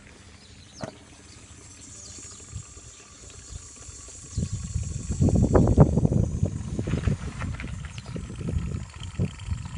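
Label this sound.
oil extractor pump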